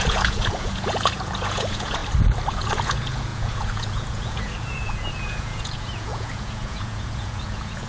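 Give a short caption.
A dog wading through a shallow stream, splashing and sloshing the water as it paws and noses about.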